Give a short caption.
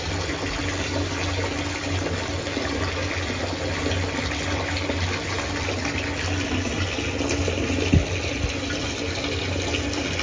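Bath tap running steadily into a filling bathtub.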